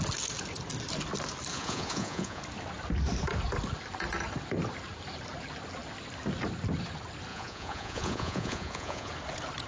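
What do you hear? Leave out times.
Water trickling and splashing in small irregular bursts, with scattered clicks and a few dull knocks.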